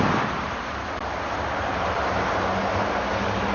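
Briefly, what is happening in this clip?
Twin-engine widebody jet airliner on final approach with its gear down, a steady jet engine noise.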